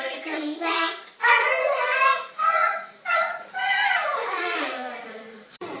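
A young girl singing without clear words in a high voice, holding and bending notes, with one long downward slide near the end. A sharp click sounds just before it stops.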